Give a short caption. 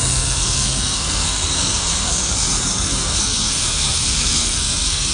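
Brazing torch flame hissing steadily at the copper refrigerant line of a split air conditioner, brazing shut the line's leak.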